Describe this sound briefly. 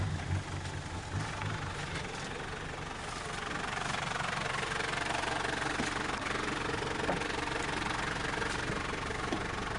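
Off-road 4x4 engine running at low speed on a rough dirt track.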